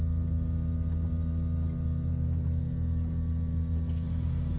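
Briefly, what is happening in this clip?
Air compressor of a vehicle's train-horn kit running on with a steady hum inside the car, without shutting off: it is still trying to fill its tank.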